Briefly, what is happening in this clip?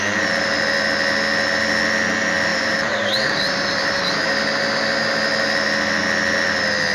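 MJX X600 hexacopter's motors and propellers whining steadily, close up from its own onboard camera.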